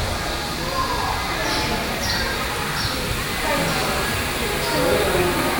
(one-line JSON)
{"title": "保安宮, 壯圍鄉過嶺村 - walking in the temple", "date": "2014-07-26 14:16:00", "description": "In the temple, Traffic Sound, Birdsong sound, Small village\nSony PCM D50+ Soundman OKM II", "latitude": "24.76", "longitude": "121.82", "altitude": "9", "timezone": "Asia/Taipei"}